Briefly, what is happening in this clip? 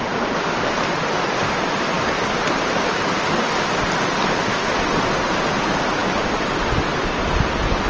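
Steady rush of a shallow mountain river running over gravel and stones.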